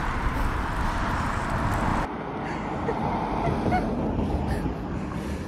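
Outdoor road noise with traffic and wind rumbling on the phone microphone, dropping a little about one and a half seconds in, with a few faint short calls in the second half.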